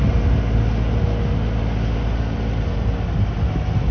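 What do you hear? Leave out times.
Yanmar EF725T 72 hp tractor's diesel engine running steadily while working a field.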